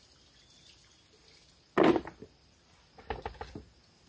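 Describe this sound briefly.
A kitchen knife chopping sour star fruit into slices against a wooden surface, making a string of sharp knocks.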